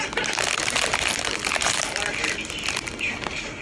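Clear plastic wrapper crinkling around a crumbly pastry as it is bitten into, with crunchy bites. The crackling is dense at first and thins out in the second half.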